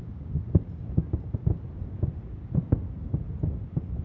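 Distant fireworks shells bursting: an irregular run of dull thuds, about three a second, the sharpest a little under a second in and just before three seconds, over a steady low rumble.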